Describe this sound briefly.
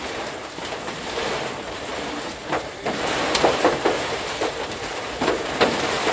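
Rain falling on a car's roof and windscreen, heard from inside the cabin, as a steady patter with a few louder sharp knocks.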